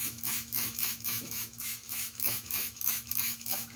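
Plastic trigger spray bottle being pumped rapidly, about four hissing squirts of water mist a second, dampening cloth on an ironing board before it is ironed.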